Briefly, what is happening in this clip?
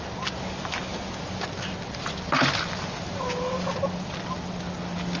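Chicken clucking a few times, short low calls.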